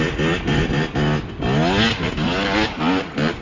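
Two-stroke dirt bike engine revving in short, repeated throttle bursts, about two a second, the pitch rising with each burst.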